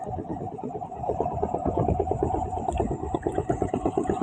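Small engine running with a rapid, even putter of about eight beats a second, growing louder over the few seconds.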